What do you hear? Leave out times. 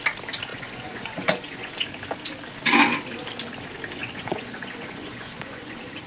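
Pua batter fritters deep-frying in hot oil in a kadhai, a steady sizzle, with a metal slotted spoon clinking and scraping against the pan.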